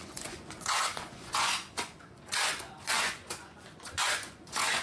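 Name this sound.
plastic wrap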